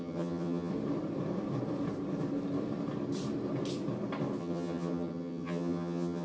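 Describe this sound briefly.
A marching crowd on a street: a steady rumble of many people walking.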